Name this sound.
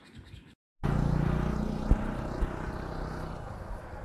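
background noise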